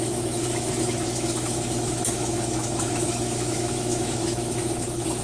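Brastemp 6th Sense top-load washing machine's drain pump running with a steady hum over the sound of water, draining the tub. A single short click about two seconds in.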